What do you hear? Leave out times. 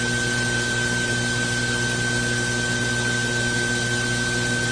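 Steady electrical hum with a thin high whine over a hiss, unchanging throughout: background noise of the recording chain, with no other sound.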